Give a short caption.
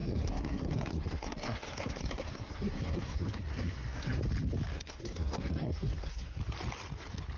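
Wind buffeting the microphone, an uneven low rumble that swells and drops throughout.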